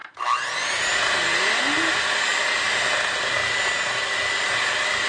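Electric hand mixer switched on about half a second in, its motor spinning up with a rising whine and then running steadily as its beaters whip heavy cream with powdered sugar toward stiff peaks.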